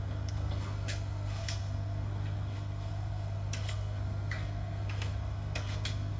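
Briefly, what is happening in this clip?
Rear-loading BYD garbage truck humming steadily at the hopper.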